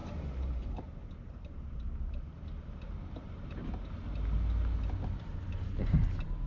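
Low, steady rumble of a car, heard from inside the cabin, with a few faint ticks and a short knock near the end.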